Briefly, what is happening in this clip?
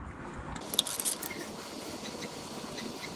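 Socket ratchet working the valve-body bolts of a TH400 transmission: scattered metal clicks and clinks.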